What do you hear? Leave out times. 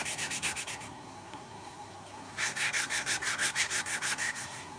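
Hand sanding of a bicycle's metal quill stem with wet and dry paper: fast, even back-and-forth rasping strokes in two spells.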